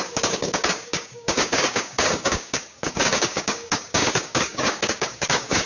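A string of firecrackers on the road going off in rapid, irregular bangs, many a second, with a brief lull a little over a second in.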